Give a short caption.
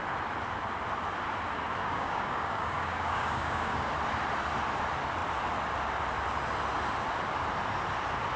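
Steady roar of airport and road traffic noise.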